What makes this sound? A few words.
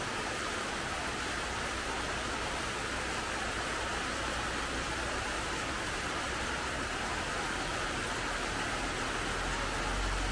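rain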